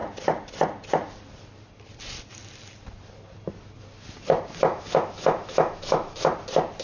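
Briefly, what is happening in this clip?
Chef's knife dicing an onion finely on a plastic cutting board.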